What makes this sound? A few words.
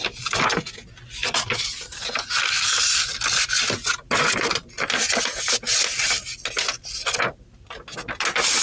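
pencil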